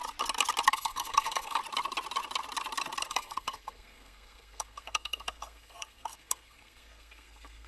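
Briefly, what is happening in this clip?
Varnish being stirred in its pot.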